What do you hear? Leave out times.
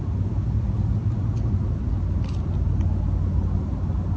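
Steady low rumble of background noise.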